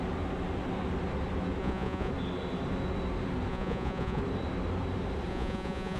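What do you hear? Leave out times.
Large blower of a wind-driven water slide running: a loud, steady whirring drone with several low humming tones.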